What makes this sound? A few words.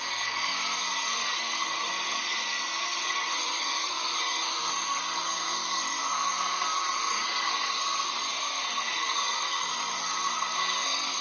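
hair dryer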